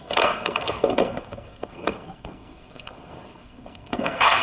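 A few sharp plastic clicks and knocks as the battery hatch of a 1:14-style RC truck model is latched shut and the model handled, mostly in the first second and a half. Near the end comes a short clatter as a small screwdriver is laid on the table.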